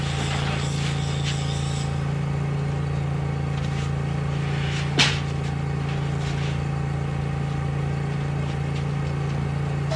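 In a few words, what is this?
engine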